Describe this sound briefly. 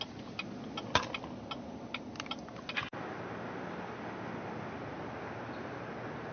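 Steady road and engine noise inside a moving car, with a few sharp clicks and knocks.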